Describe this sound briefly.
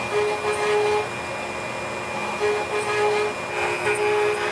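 Stepcraft M1000 CNC router's spindle running and milling into a wooden board, with a steady hiss and a constant hum.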